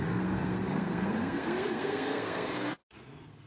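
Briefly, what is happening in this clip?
X275 drag car's engine running loud at the starting line.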